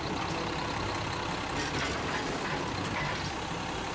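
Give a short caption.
Front-loading garbage truck's diesel engine running steadily under load as its hydraulic arm lifts a wheeled trash cart and tips it into the hopper.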